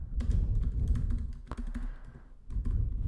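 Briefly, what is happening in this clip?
Typing on a computer keyboard: an irregular run of key clicks and soft key thumps.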